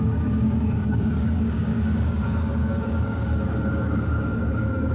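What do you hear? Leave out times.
An engine running steadily with a low rumble.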